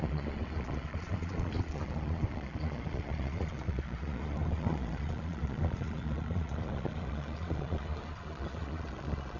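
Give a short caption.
Case-International 956XL tractor's six-cylinder diesel running steadily as it pulls a Claas twin-rotor rake rowing up hay, with wind noise on the microphone.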